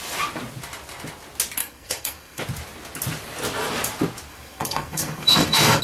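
Light rustling and small knocks of handling against a wooden frame, then near the end a cordless drill starts up with a steady high whine, driving a screw into the wooden beam.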